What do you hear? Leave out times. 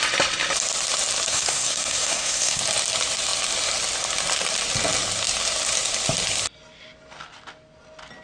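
Small cubes of tofu pan-frying in hot oil.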